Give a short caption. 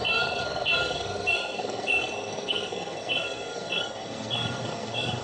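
Toy train locomotive's sound system ringing its bell, evenly repeated high rings over a steady tone. This is a Lionel LionChief Hot Wheels GP38 diesel.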